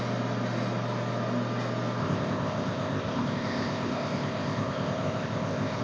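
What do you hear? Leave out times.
Electric hair clippers running with a steady buzz, cutting hair.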